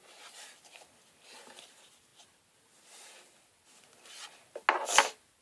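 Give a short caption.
Slime being squeezed and worked in the hands close to the microphone: soft sticky clicks and rubbing noises.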